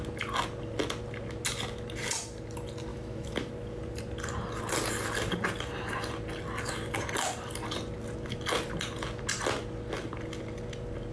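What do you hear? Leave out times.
Close-up chewing and biting of small whole crabs, their thin shells crunching and cracking in irregular sharp snaps with wet chewing between, over a faint steady hum.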